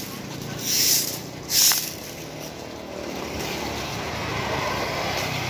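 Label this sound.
broom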